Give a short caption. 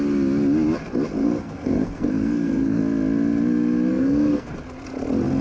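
Dirt bike engine running under load.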